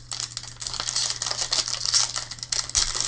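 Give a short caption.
Foil wrapper of a Bowman Chrome football card pack crinkling and tearing as it is peeled open by hand, a dense run of crackles, over a steady low hum.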